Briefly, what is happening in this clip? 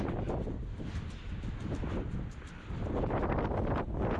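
Wind buffeting the camera's microphone, a heavy continuous low rumble that swells and drops, with the camera-holder's footsteps on the pavement as he walks.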